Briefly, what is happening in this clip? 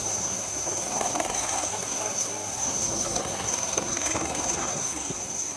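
Indian Air Force helicopter flying low and passing overhead.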